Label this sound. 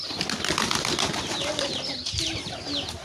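pigeon wings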